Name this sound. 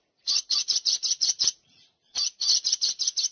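lory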